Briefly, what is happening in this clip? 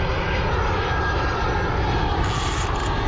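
Jet airliner flying low overhead, its engine noise rising and falling in pitch as it passes, with wind buffeting the microphone.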